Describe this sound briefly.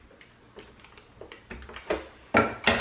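Plastic case of a Philips 243V5LHAB LCD monitor being pried and handled by hand to free its hidden clips.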